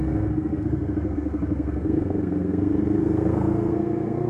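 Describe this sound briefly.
Honda CBR250RR parallel-twin running through an R9 GP series stainless full-system aftermarket exhaust while ridden. The engine note climbs with each acceleration and drops at the gear changes, several times over.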